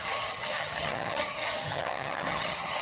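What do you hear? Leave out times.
Goblin 500 electric RC helicopter flying hard 3D manoeuvres. The rotor blades whoosh in repeated swells over a steady low hum from the rotor head and drivetrain.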